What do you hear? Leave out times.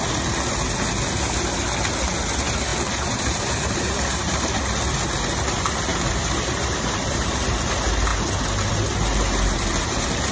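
Small cascade of water falling into a shallow pond, a steady splashing rush.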